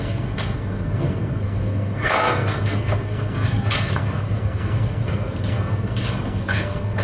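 A metal gate being opened, with one loud clank about two seconds in, followed by a few lighter knocks, over a steady low hum.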